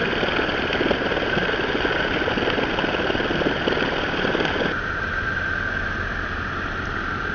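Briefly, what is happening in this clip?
Steady underwater noise picked up by a camera housing on the seabed: a muffled rumble with dense crackling and a constant high whine.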